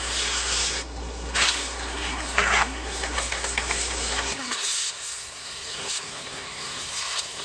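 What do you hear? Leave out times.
Tractor running with a Rhino TS10 flex-wing rotary cutter behind it.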